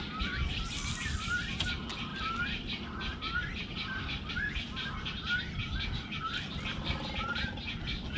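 A bird calling over and over, a short upward-hooked note about every three-quarters of a second, with fast faint ticking above it and a low rumble underneath.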